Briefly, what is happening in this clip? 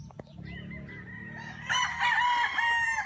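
Gamecock rooster crowing.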